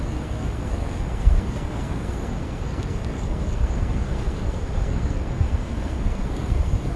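An insect chirping steadily in a high, thin, evenly pulsing note, over faint hiss and a low wind rumble on the microphone. A short knock about one and a half seconds in.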